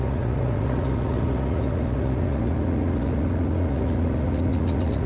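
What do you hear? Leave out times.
Grooming scissors snipping a small dog's face hair in short runs of quick snips, over a loud, steady machine hum.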